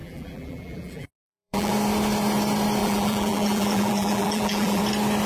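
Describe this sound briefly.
A parked military pickup truck's engine running at idle.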